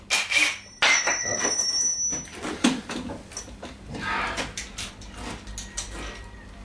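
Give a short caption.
Metal parts clanking as they are handled and set up in a bench vice, one piece ringing briefly.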